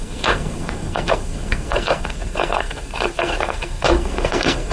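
A 5/32-inch drill bit turned by hand in a drilled hole in a cardboard rocket body tube, scraping and crunching in short irregular bursts as it clears the hole out.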